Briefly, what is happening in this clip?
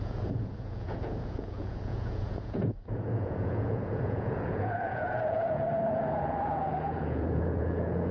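Steady hiss and low hum of an old optical film soundtrack, with no speech.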